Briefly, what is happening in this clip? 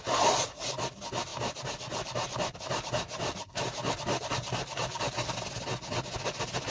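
Small handheld plane shaving a balsa block.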